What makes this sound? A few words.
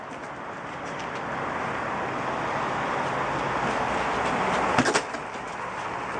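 vehicle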